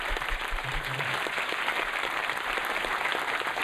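Audience applauding: a steady crowd of hand claps, with some louder claps close by during the first second or so.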